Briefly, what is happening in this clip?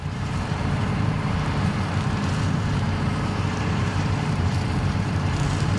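Self-propelled four-row potato harvester and tractor running steadily at work, a deep engine drone.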